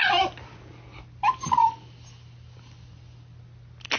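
A Shiba Inu dog making short whining sounds: one right at the start, then a higher, sliding whine about one and a half seconds in. A single sharp click comes near the end.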